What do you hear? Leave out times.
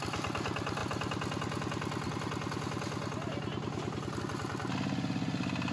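Single-cylinder diesel engine of a two-wheel walking tractor chugging hard under load while dragging a log through mud, a rapid steady putter of exhaust beats.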